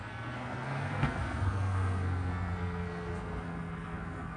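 A car accelerating past on the road, its engine note and exhaust noise swelling to the loudest point around two seconds in, then easing off a little as it goes by.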